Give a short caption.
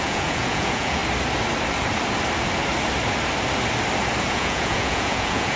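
Steady rain falling on trees and foliage, an even hiss with no breaks.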